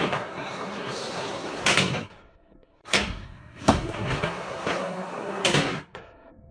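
Skateboard wheels rolling with a rumbling noise on a painted quarter pipe and hard floor, broken by about five sharp clacks and slaps of boards landing and tails striking the ramp. Quieter near the end.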